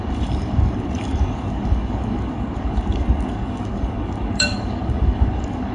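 Metal spoon clinking once, sharp and ringing, against a ceramic bowl about two-thirds of the way in, amid soft small ticks and wet sounds of noodles being stirred and lifted with chopsticks and spoon.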